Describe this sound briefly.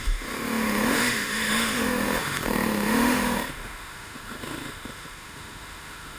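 Husqvarna TE 250 enduro motorcycle engine revving up and down in repeated swells as it is ridden through snow.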